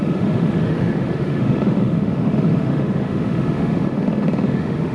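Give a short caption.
Helicopter in flight heard from inside the cabin: a loud, steady rumble of rotor and engine, with thin steady whining tones above it.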